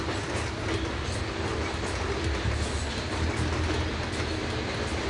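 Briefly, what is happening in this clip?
Loaded open-top freight cars rolling past at steady speed: a continuous low rumble of steel wheels on rail, with irregular clicks as the wheels cross rail joints.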